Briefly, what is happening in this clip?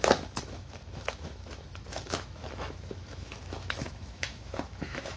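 Plastic packaging bag crinkling and crackling irregularly as it is pulled and worked at to break its strong adhesive seal.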